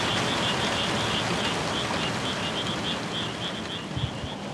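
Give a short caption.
Outdoor night ambience.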